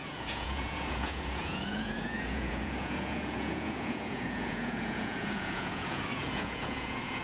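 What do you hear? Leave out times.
Automated side-loader garbage truck revving its engine up and down again and again to drive the hydraulic arm.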